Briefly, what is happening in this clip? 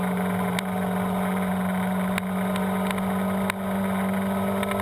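Honda CBR929RR's 929 cc inline-four engine running under way on track.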